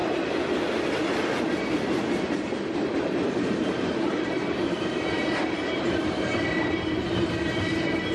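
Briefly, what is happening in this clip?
Freight train cars rolling past at speed, a steady rolling noise of steel wheels on rail. Faint high wheel squeals come through now and then.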